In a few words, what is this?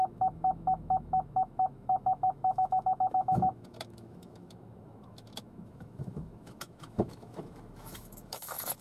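parking sensor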